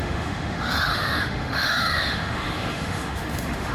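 Two loud bird calls about a second apart, each an arching, caw-like call of about half a second, with a fainter call near the end, over a steady low rumble.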